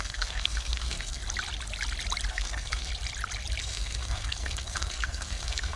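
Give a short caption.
Stream water spilling over a small concrete weir and splashing into the pool below: a steady, even rush of falling water.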